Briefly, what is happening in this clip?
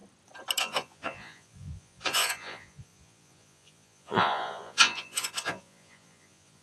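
Half-inch drive ratchet with an 18 mm socket clicking as mounting bolts are tightened down.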